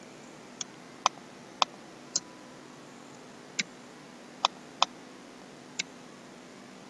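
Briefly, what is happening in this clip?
Computer mouse clicking: about a dozen short, sharp single clicks at uneven intervals, over a faint steady hum.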